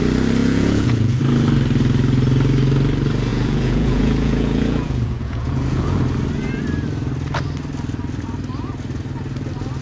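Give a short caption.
Street sounds of a residential lane.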